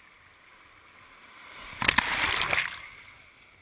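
Whitewater rushing around a kayak, with a loud splash about two seconds in that lasts most of a second, sharp slaps of water in it, as the churning water breaks against the boat.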